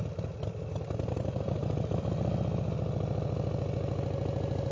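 1994 Harley-Davidson Fat Boy's Evolution V-twin running at low revs through a slow U-turn. Its rumble is uneven for the first second, then steadies and grows a little louder as the bike straightens out.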